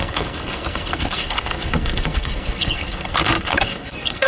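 A car battery being set down into its tray under the hood, with several hard clunks and knocks of the battery case and plastic terminal cover being fitted. A few short, wavering high squeaks sound around three seconds in and again near the end.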